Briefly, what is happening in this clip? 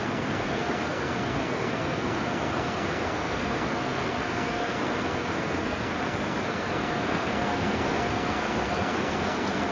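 Steady rush of water spray and running wash machinery inside an automatic conveyor car wash tunnel, with a faint steady whine underneath.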